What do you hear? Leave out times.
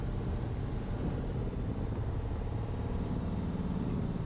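Car engine running steadily, close to the microphone, with a heavy low rumble.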